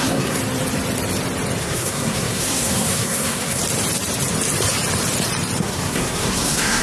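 Wood campfire under a grill plate crackling and hissing steadily, with a few sharp pops about four and a half to five and a half seconds in.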